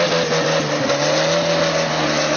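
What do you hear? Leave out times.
Turbocharged tractor's diesel engine running hard at road speed.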